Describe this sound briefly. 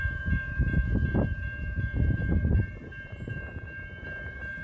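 An Adelaide Metro electric multiple unit approaches a station platform, with a steady high-pitched whine throughout.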